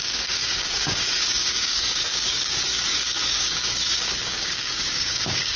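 Ginger, onion and tomato sautéing in olive oil in a nonstick frying pan: a steady sizzle, with a spatula stirring and scraping through the vegetables and knocking against the pan a couple of times.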